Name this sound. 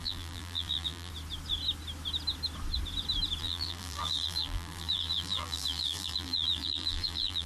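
chicks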